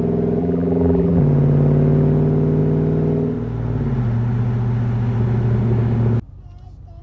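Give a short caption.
Ram 1500's Hemi V8 exhaust through a KM high-flow sports muffler, with a deep rumble at steady low speed.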